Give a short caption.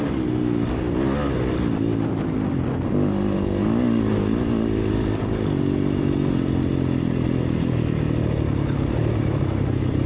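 Yamaha dirt bike's single-cylinder engine under hard riding, revving up and down continuously with throttle and gear changes.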